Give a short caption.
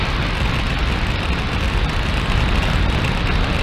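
Falcon 9 first stage's nine Merlin engines during the climb just after liftoff: a steady, deep rumble of rocket exhaust noise.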